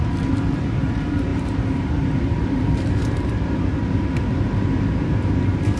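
Metro train running, heard from inside the carriage: a steady low rumble with an even, multi-tone motor hum over it.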